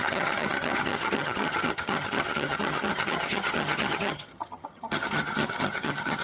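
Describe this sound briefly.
Kitchen knife cutting a red cabbage on a wooden cutting board. A few uneven cuts come first.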